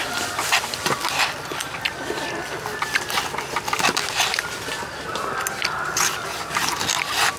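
Large knife slicing boiled pork lung and windpipe on a banana leaf over a wooden table, making irregular sharp clicks and scrapes as the blade cuts through and meets the board.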